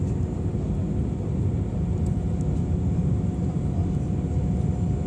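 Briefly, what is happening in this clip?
Cabin noise inside an Airbus A319 in flight on the approach: the steady roar of the airflow and the turbofan engines.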